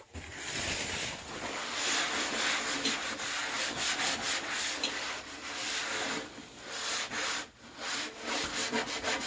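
A hand scrubbing and wiping dirt off the sprayed-down metal underside of a Compaq ProLinea 4/25S computer case: a scratchy rubbing in uneven strokes, with a couple of brief pauses.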